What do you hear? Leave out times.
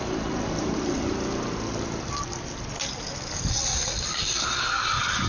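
Bánh xèo batter sizzling in hot oil as it is ladled into small clay pans over charcoal and shrimp are dropped in. Two sharp clinks of the metal ladle against the pans.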